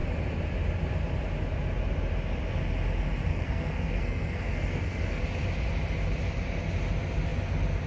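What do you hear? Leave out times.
Steady engine and tyre rumble of a moving car heard from inside the cabin.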